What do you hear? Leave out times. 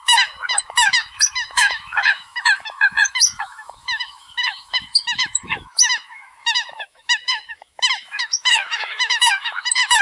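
A flock of Eurasian coots calling.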